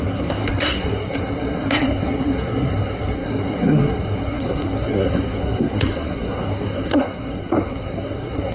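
Metal fork and knife clinking and scraping against a ceramic plate while cutting fried chicken: irregular sharp clinks about once a second over a steady low hum.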